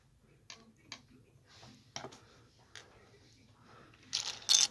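Plastic Lego bricks clicking and tapping against one another and the wooden tabletop as they are handled: a few separate clicks, then a louder clatter of bricks near the end.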